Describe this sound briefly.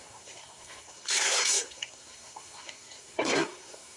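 Glass pot lid and stainless steel kadhai clanking as the lid is handled and taken off the pan.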